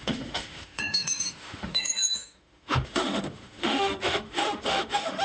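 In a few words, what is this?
impact wrench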